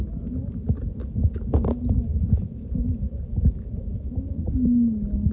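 Underwater sound picked up by a camera submerged in a stream: a steady low rumble of moving water, with scattered small clicks and knocks and a few faint wavering low tones, the clearest near the end.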